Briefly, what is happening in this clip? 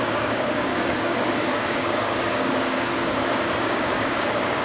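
A large fan or blower running steadily: an even rushing whir with a steady hum in it, unchanged throughout.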